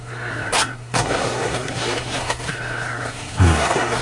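Fingers rubbing and scraping at a drop of acrylic paint on a stretched canvas, with two sharp taps about a second in. A short breathy vocal sound comes near the end.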